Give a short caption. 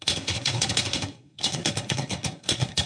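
Typewriter keys striking in quick runs of clicks, with short pauses between the runs.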